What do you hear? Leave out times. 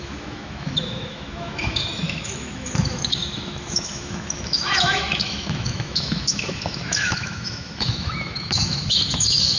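Basketball bouncing on a wooden gym floor during a game, a series of knocks that keep coming, with players' short shouts in a large, echoing hall.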